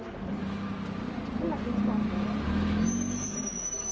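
A motor vehicle's engine running close by, growing louder, with a thin high squeal for about the last second.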